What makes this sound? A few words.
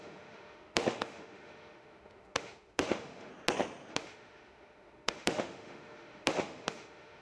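fireworks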